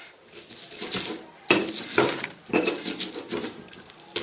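Stone pestle grinding chilies, garlic and salt against a stone mortar (cobek and ulekan), in rough scraping strokes with brief pauses between them.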